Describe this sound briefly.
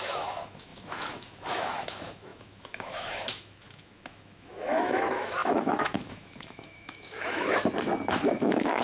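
Clear plastic shrink-wrap being torn and crumpled off a cardboard box.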